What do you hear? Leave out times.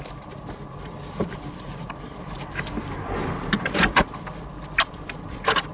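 Kitchen handling noises as gloved hands stuff a raw chicken with parsley and butter in a stainless steel roasting pan: scattered soft crinkles and light clicks from the disposable gloves and the pan.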